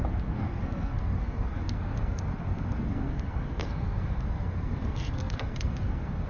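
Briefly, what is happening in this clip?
Large bonfire of scrap wooden boards burning with a steady low rush.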